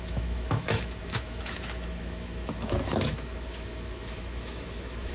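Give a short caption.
Scattered light clicks and knocks of small objects being handled and set down on a workbench.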